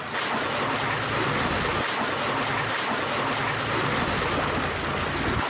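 Steady wash of ocean surf and wind.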